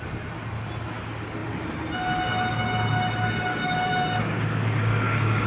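Steady background noise with a low hum; about two seconds in, a horn-like steady tone sounds for a little over two seconds, with a short break near its end.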